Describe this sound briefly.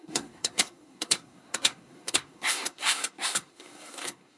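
Small magnetic balls clicking as they snap onto one another while rows are laid into a flat sheet: a quick, irregular run of sharp little clicks.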